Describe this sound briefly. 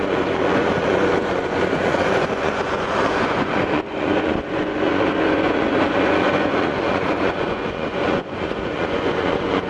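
Steady road noise from travelling along a busy highway: vehicle engines and tyres, with engine hums coming and going as vehicles pass.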